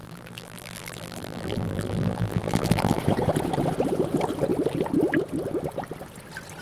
loading... - thorne bay lake outlet
Thorne Bay outflow of Lake Pupuke, lake water flowing into inter-tidal zone
Auckland, New Zealand / Aotearoa, 20 August